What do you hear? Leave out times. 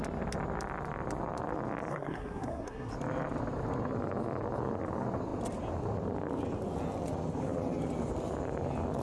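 Delta II rocket's engines and solid boosters in flight: a continuous deep rumble laced with sharp, irregular crackling.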